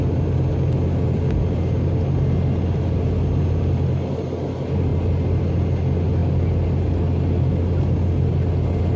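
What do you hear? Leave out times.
Steady cabin drone of a Boeing 717 in climb: its rear-mounted Rolls-Royce BR715 turbofans and airflow heard from inside the cabin.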